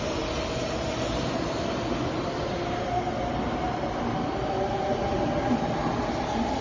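Taiwan High Speed Rail 700T train pulling out of the station and accelerating past. Its electric traction drive gives a whine that climbs slowly in pitch over steady rolling and air noise.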